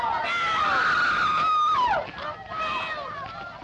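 Several high-pitched voices screaming at once in long, overlapping cries. One cry slides sharply down in pitch about halfway through.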